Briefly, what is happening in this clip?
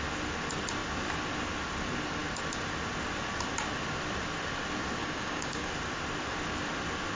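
Computer mouse button clicks: about ten short, light clicks scattered irregularly, some in quick pairs, over a steady low background hiss.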